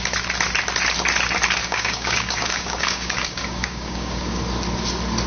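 Small audience applauding, dense clapping that thins out and stops about three and a half seconds in, over a steady low hum.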